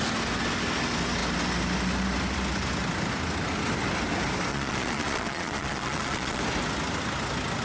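Engine of a truck-mounted aerial work platform (bucket boom lift) running steadily while the boom is raised: a steady low hum under an even hiss.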